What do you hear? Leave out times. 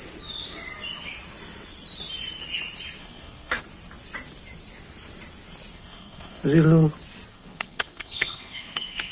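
Outdoor ambience: a steady high-pitched insect drone, with birds giving short falling chirps now and then and scattered light clicks.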